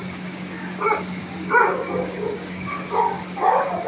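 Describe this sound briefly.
Dogs barking in an animal shelter kennel.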